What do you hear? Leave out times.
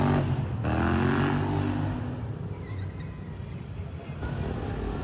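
Car and motorcycle engines revving and accelerating through an intersection, with rises in pitch as the throttle opens. The sound comes in several short clips, broken by two brief moments of dead silence.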